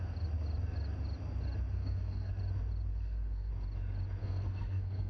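Low, steady rumble of an approaching NJ Transit GP40PH-2 diesel locomotive, with crickets chirping about four times a second.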